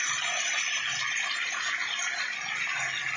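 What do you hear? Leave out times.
Liquid sizzling and bubbling steadily in a hot pan of frying vegetables just after water has gone in. The hiss slowly dies down, with a few sharp clicks.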